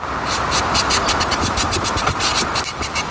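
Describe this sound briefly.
Cloth rag rubbing stain into the wooden case of a mechanical metronome: faint, quick scratchy rubbing in many short strokes.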